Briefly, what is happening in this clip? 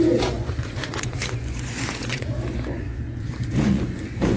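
Domestic pigeons cooing.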